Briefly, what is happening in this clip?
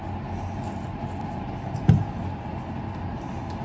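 A steady hum of kitchen background noise.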